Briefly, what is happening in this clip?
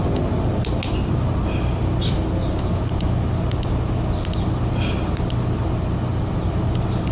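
Sharp, irregular clicks, a dozen or so, as the buttons on a Benelli TRK502 are pressed to step through the TFT dashboard's settings menu. Under them runs a steady low hum.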